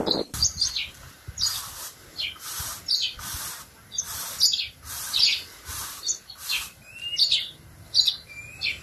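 Small birds chirping quietly: about a dozen short, high chirps, roughly one every half second to a second, one of them a short rising note.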